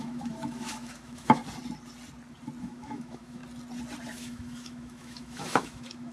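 Thin plastic bag crinkling as bread is handled in it, with two sharp clinks of tableware, about a second in and again near the end, over a steady low hum.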